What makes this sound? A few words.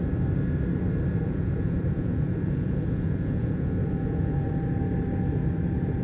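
jet engine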